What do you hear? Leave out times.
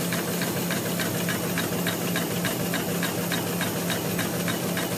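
Automatic napkin paper folding machine running.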